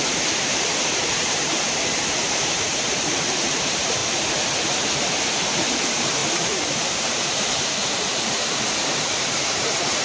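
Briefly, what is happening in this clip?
Small waterfall splashing over layered rock ledges into a shallow rocky stream: a steady, even rush of water.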